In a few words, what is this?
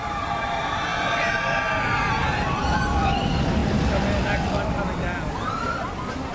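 roller coaster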